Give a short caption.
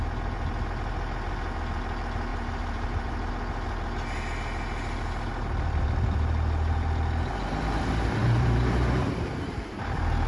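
JR Central Kiya 97 series diesel railcar's engine running and pulling its flat wagons away slowly.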